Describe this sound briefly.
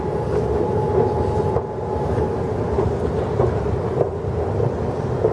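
Steady mechanical rumble of a long escalator running.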